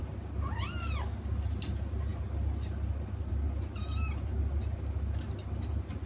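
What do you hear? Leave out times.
A kitten mewing at a closed door, calling for its mother on the other side.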